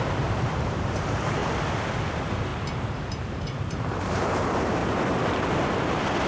台東海濱公園, Taitung City - the waves
Waterfront Park, Beach at night, The sound of aircraft flying
Zoom H2n MS + XY